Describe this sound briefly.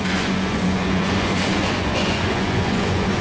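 A steady low machine hum at one constant pitch, with an even rushing noise over it.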